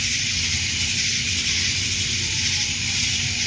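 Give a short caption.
Chorus of night insects such as cicadas.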